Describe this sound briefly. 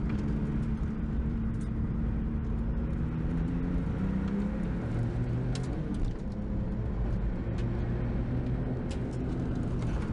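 Porsche 997 GT2's twin-turbocharged flat-six heard from inside the cabin under hard acceleration, its pitch climbing and dropping back again and again with throttle and gear changes. A few sharp clicks are heard along the way.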